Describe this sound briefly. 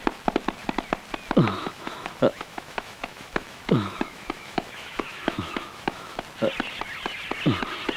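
Film soundtrack of a horse chase: rapid, irregular clicking like hoofbeats and running feet.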